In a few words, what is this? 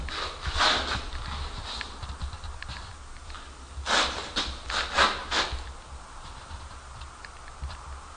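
breathing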